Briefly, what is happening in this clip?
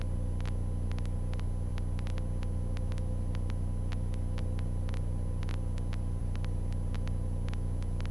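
Cessna 152's Lycoming O-235 four-cylinder engine running at steady power while climbing out after takeoff, heard as a low drone through the intercom audio feed with a constant crackle of static clicks.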